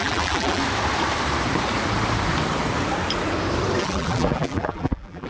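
A steady rushing noise, then a cluster of sharp knocks and bumps over the last second and a half as the camera is handled against a stone wall.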